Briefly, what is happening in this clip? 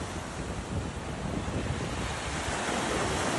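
Shallow surf washing up the beach, small waves breaking and running around the waders' legs, with wind noise on the microphone.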